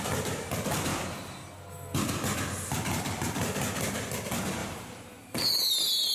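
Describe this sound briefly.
Daytime fireworks and firecrackers going off in dense, rapid crackling.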